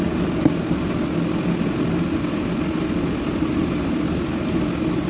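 A steady low mechanical hum, like a small motor running, with one sharp click a little under a second in.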